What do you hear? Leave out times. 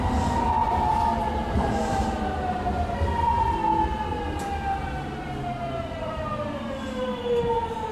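Hitachi GTO-thyristor VVVF inverter and traction motors of a Kobe Municipal Subway 1000 series train whining under electric braking: several tones glide steadily down in pitch as the train slows, over the rumble of the wheels.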